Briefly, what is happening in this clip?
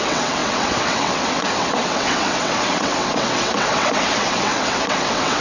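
About ten short, sharp clicks at irregular intervals as a finger taps the touchscreen of a Flytouch 5 Android tablet, over a steady low buzz.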